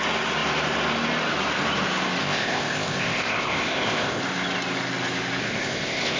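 A vehicle engine idling steadily, a low hum, under a broad even hiss.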